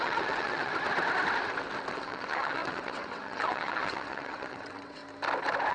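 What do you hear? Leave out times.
Onboard sound of a radio-controlled monster truck driving over gravel: tyres crunching and stones rattling against the chassis, in surges that die away and pick up again several times as the throttle is worked, over a steady low hum.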